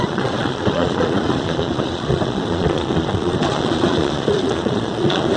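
Steady water splashing from a swimmer kicking through a swimming pool.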